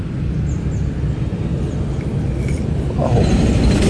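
Car engine rumbling low and steady, growing louder near the end.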